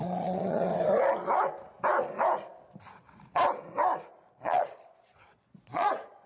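Rottweiler barking while tied on its leash: one long drawn-out call, then a string of short loud barks about a second apart. A dog that goes mad at being tied up.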